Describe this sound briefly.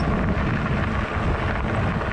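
Wind rumbling and buffeting on a bike-mounted camera's microphone, with tyre noise, as a bicycle rolls fast on a gravel trail.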